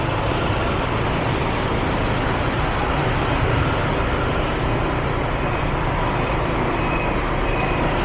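Steady city traffic noise heard from a moving vehicle: a continuous low engine and road rumble, with a few faint short high tones near the end.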